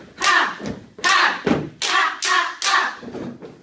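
A step team's hand claps and foot stomps on a wooden floor, sharp strikes in an uneven rhythm, about seven in four seconds.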